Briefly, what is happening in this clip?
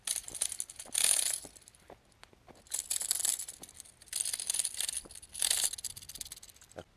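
Short, irregular bursts of crunching and scraping on gravel and dry ground, from a landed speckled trout flopping and sliding on the path and from footsteps over the gravel.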